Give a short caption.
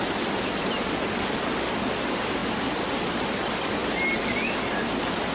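A steady, even hiss.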